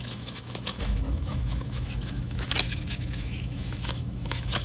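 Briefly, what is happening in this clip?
Baseball cards being flipped through by hand, faint sharp ticks as each card is slid off the stack.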